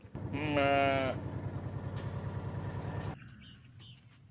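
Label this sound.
sheep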